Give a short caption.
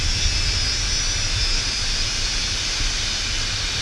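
Jungle ambience while running.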